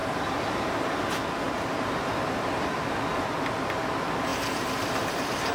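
Steady mechanical hum in the background. About four and a half seconds in, a cordless drill whirs briefly as it drives a fender bolt, and a sharp click follows near the end.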